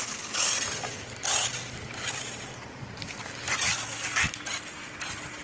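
Toy RC rock crawler's small electric motors and plastic gearboxes whirring in short, stop-start spurts as it is driven.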